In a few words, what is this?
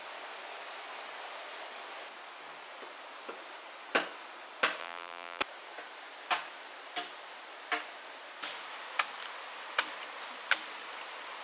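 impacts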